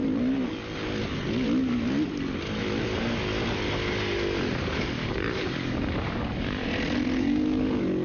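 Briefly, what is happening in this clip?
Kawasaki KX motocross bike's engine under hard riding, revving up and falling back again and again as the rider opens and closes the throttle and shifts around the track.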